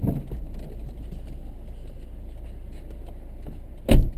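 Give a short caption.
A car door is opened and shut by someone getting out of a stopped car: a few clicks and rustles.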